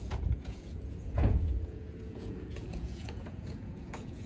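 Hotel room door being handled: a few light clicks, then a heavier thump about one and a half seconds in as the door is shut.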